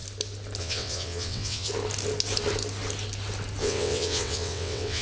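Water running from a wall tap and splashing as a face and beard are washed under the flow, with many small spatters and drips, over a steady low hum.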